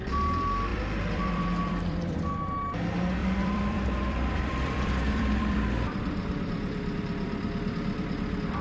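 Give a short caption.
A JCB farm machine's reversing alarm beeping in several runs of regular, evenly spaced beeps. Under it the machine's diesel engine runs, its pitch shifting as it revs, with a few sharp knocks.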